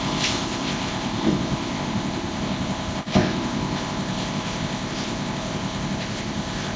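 Steady machine hum with a few constant tones underneath it. It cuts out briefly a little before three and a half seconds in, then carries on unchanged.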